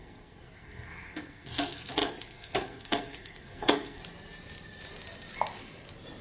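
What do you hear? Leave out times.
Hot cast-iron dosa tawa sizzling as its surface is rubbed and wiped by hand, between dosas.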